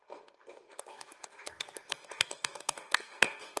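An irregular run of sharp taps and clicks over a light rustle. The taps come thicker towards the middle and stop as speech resumes.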